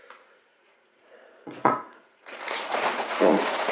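A thin clear plastic bag crinkling loudly as it is handled, starting a little past halfway.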